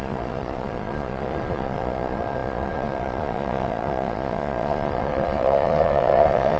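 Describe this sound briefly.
Metro train running, heard from inside the car: a steady rumble with a faint high steady whine.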